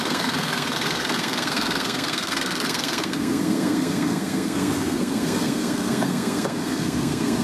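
Pneumatic rivet hammer rattling continuously, driving hot rivets into steel hull plating. The sound shifts fuller and lower about three seconds in.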